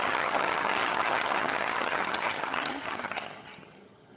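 Large congregation applauding, the clapping dying away about three and a half seconds in.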